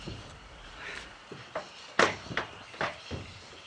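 Footsteps on a corrugated metal roof: a string of irregular knocks and taps, the loudest a little past halfway.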